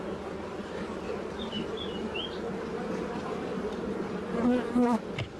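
Honeybee colony buzzing steadily over a frame lifted from the open hive, with two brief, louder buzzes near the end.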